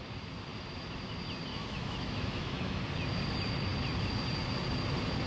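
Alco diesel locomotives, with NSW 44 class 4490 leading, running slowly with a passenger train, their low engine rumble growing steadily louder as they approach. Birds chirp over it, and a thin high steady whine comes and goes.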